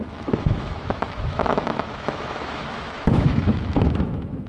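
Aerial firework shells bursting: a crackling, hissing spray of small pops, with a sharp bang about three seconds in and another about a second later.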